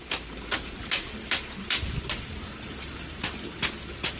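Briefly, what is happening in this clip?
Machete chopping and splitting a green bamboo pole.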